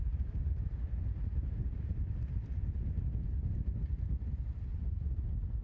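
Loud, uneven low rumble of wind buffeting the microphone of a camera travelling at racing speed alongside the cyclists.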